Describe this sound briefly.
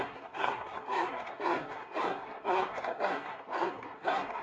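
A turning chisel cutting a spinning wooden workpiece on a foot-powered pole lathe, a rhythmic shaving and scraping as the cord drives the wood back and forth.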